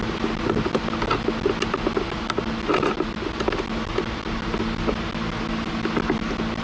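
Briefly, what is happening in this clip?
Scattered light clicks and knocks of hands and a hand tool working as a 60-amp resettable circuit breaker is fitted and bolted down, over a steady mechanical hum.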